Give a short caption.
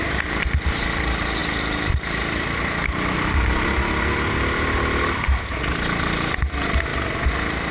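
Go-kart engine running hard on a lap, its pitch climbing on the straights and falling away into the corners, again and again. A few short sharp knocks come through now and then.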